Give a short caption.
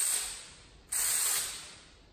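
Pneumatic air ratchet run in hissing bursts, undoing bolts on an LS engine's dipstick tube and extractors.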